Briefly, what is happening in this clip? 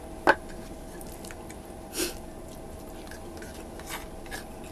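Close-up eating sounds: a person chewing balbakwa, bony beef stew with chewy tendon, eaten by hand from a plate. Scattered sharp mouth smacks and clicks.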